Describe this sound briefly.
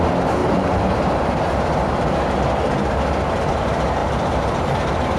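CFR Class 60 diesel-electric locomotive's twelve-cylinder Sulzer engine running steadily as the locomotive moves slowly during shunting.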